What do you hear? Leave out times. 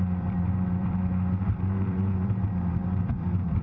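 Sea-Doo personal watercraft's engine and jet drive running steadily at cruising speed, about 30–35 mph, a constant loud drone, with water and wind rushing past.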